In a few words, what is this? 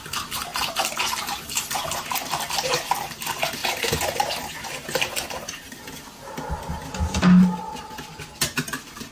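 pouring liquid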